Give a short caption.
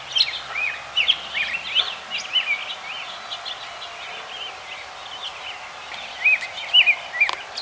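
A chorus of small songbirds chirping and singing, many short quick chirps overlapping, over a faint steady background hum.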